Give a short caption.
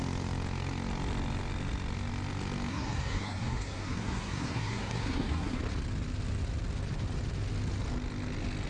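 Racing kart's single-cylinder engine running hard at close range, its pitch climbing and dropping with the throttle through corners and straights.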